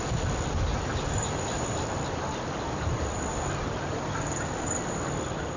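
High-pitched insect calling: a steady thin whine with short descending trills, two louder ones about three and a half seconds apart and fainter ones between.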